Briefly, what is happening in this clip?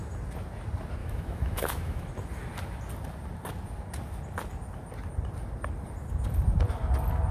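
Footsteps of a person walking on a paved path, with gusty low rumble from wind and handling on a handheld phone microphone.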